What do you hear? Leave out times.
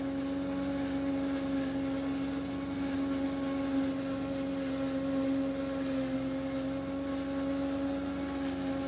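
Ursus C-360 tractor's diesel engine working steadily under load while it drives a Taarup 101 single-row forage harvester chopping maize into silage: a loud, even drone with a strong steady pitch.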